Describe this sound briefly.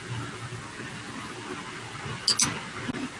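Two computer mouse clicks in near silence, each a quick pair of ticks.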